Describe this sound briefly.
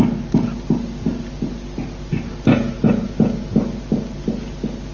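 Stage sound cue.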